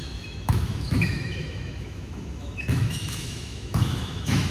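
A volleyball being struck and hitting the court, four sharp thuds with a short echo after each, and short high-pitched squeaks of players' shoes on the indoor court floor between them.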